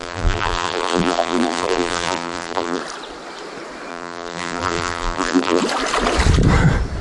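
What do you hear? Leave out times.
A hooked trout splashing and thrashing in shallow water at the river's edge, in irregular bursts.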